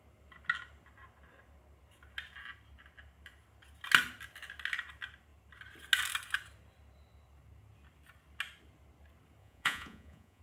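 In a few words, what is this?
marbles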